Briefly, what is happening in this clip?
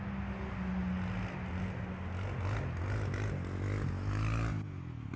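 Small quad ATV's engine running.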